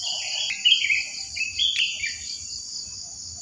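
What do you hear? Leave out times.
Wild songbirds singing.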